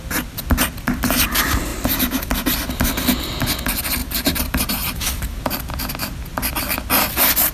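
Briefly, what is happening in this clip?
Pencil writing on a sheet of paper: quiet, irregular scratching strokes as letters are written out one after another.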